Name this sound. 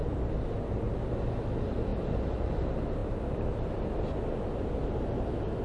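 jet airliner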